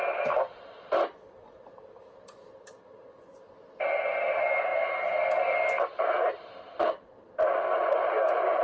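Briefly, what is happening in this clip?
FM amateur transceiver receiving the ISS voice repeater downlink: about five short transmissions of noisy, hard-to-understand speech, each cutting in and out abruptly with a squelch burst as it closes.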